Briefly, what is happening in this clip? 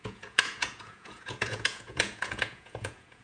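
Clear plastic box being folded together by hand along its pre-scored creases: irregular crackles and clicks of the stiff plastic.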